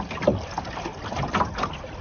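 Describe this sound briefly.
Water lapping and splashing irregularly against the hull of a small sailing dinghy under way.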